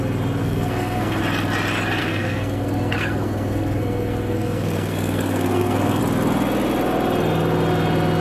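Terramite compact tractor's engine running steadily, winding down near the end.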